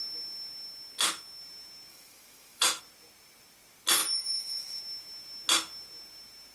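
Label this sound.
metronome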